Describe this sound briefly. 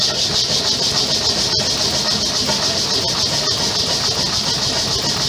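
Homemade Stirling engine generator running, fitted with PTFE seals and run without lubrication: an even, quick pulsing beat with a steady hiss over it.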